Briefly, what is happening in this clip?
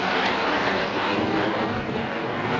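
Formation of four military fast jets passing low overhead: a loud, steady rush of jet-engine noise.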